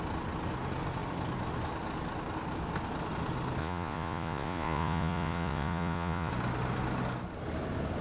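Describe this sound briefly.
Vehicle engines idling with a steady low hum and road traffic noise.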